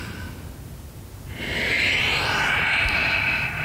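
A man's long, audible yoga exhale, starting about one and a half seconds in and lasting about two seconds, as he rounds his back from cow into cat pose.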